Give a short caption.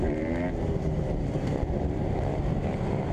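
Dirt bike engine close to the microphone, revving up and down again and again as it is ridden, with other dirt bikes and ATVs running nearby.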